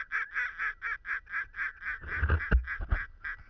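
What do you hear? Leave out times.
A flock of geese honking.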